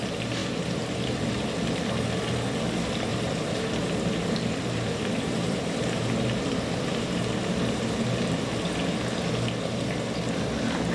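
Diced carrots and sweet peppers frying in oil in a pot, a steady sizzle.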